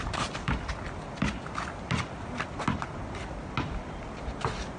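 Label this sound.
basketball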